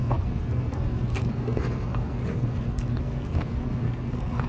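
Plastic spoon scraping and clicking against a paper sundae cup as soft-serve and cookie are scooped up, a scatter of small sharp clicks over a steady low hum.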